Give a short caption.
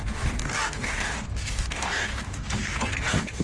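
Irregular crackling, crunching and scraping from an AC hose in corrugated plastic split-loom tubing being pulled and worked free by gloved hands, over a steady low rumble.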